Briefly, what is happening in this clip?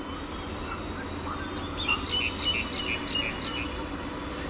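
Freight train of boxcar wagons hauled by a WAG-9H electric locomotive, a low steady rumble as it approaches. Birds chirp over it.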